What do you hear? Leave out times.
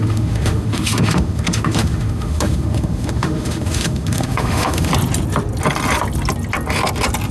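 Socket ratchet clicking in quick runs while working a bolt at the radiator, with small metal clinks of the tool, over a steady low hum.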